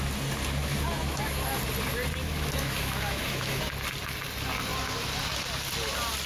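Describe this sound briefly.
Car engines running at low revs, a steady low hum.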